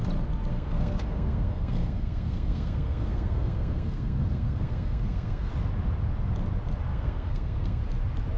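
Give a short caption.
Street traffic: cars passing, over a steady low rumble.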